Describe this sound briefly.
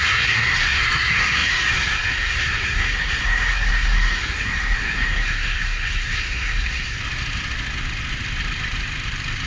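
Snowmobile engine and track running while riding along a packed snow trail, with a steady hiss and clatter.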